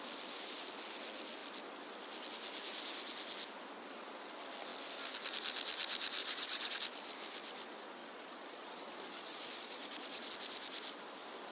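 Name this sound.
insect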